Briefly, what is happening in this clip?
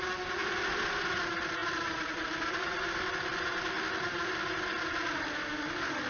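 Quadcopter motors with 5045 bullnose props whining loudly at a steady pitch, as heard from the onboard camera.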